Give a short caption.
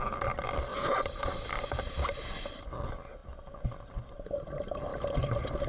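Scuba diver breathing through a regulator underwater.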